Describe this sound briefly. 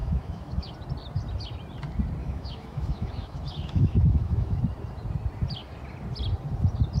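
Small birds chirping in short repeated calls, over wind buffeting the microphone in irregular low gusts.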